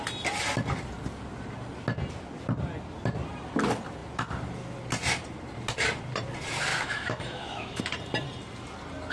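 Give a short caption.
Long butcher's knife chopping goat meat on a wooden chopping block.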